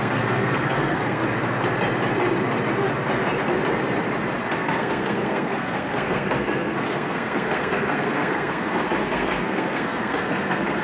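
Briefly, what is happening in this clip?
Loaded grain hopper wagons of a long freight train rolling past, their wheels clicking steadily over the rail joints.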